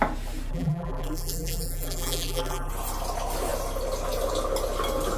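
A short click, then water running steadily for about four seconds, starting a little over a second in and stopping near the end.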